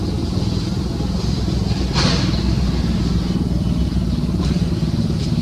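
Steady low hum of an engine running, with a single sharp click about two seconds in.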